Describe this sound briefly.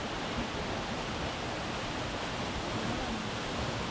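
Waterfall pouring steadily onto rocks into a shallow pool: a constant, even rush of water.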